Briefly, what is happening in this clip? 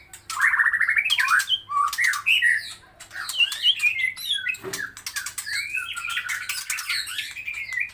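White-rumped shama singing a long, varied run of rapid whistles and chattering calls.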